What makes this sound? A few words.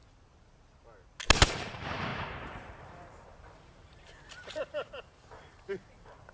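musket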